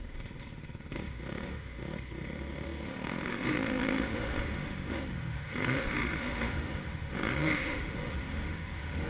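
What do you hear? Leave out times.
KTM 350 SX-F four-stroke single-cylinder motocross engine being ridden hard, its pitch rising and falling over and over as the throttle opens and closes through the gears, with a few sharp knocks along the way.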